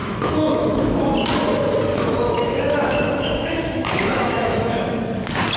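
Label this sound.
badminton rally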